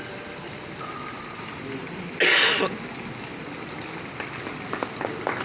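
A single short cough about two and a half seconds in, then scattered hand claps from about four and a half seconds in that build into audience applause welcoming a speaker.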